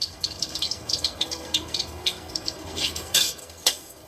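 Smashed garlic cloves sizzling and crackling in a little hot oil in a stainless steel wok, with a metal spatula scraping and tapping the pan as they are stirred; a few sharper clicks stand out, the loudest a little after three seconds in.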